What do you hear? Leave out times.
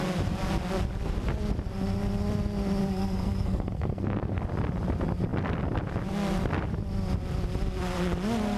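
Quadcopter drone's electric motors and propellers whining close to the onboard camera, the pitch rising and falling over and over as the motors speed up and slow down to steer and hold the drone.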